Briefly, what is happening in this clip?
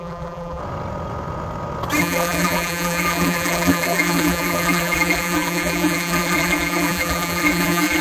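Water spraying from a garden hose nozzle into an air-conditioner condenser unit to rinse its coil, over a steady mechanical hum.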